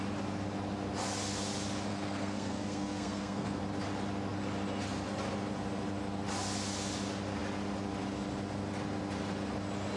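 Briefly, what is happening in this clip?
Steady hum of fertiliser plant machinery running.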